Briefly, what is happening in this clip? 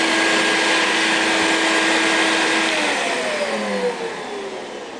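A 1983 Hoover Compact S3196 vacuum cleaner's 700-watt motor running steadily.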